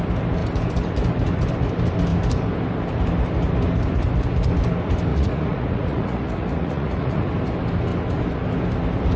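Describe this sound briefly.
Hand-sanding the edges of painted wooden cutout pieces: a steady fine scratching of abrasive rubbing on wood.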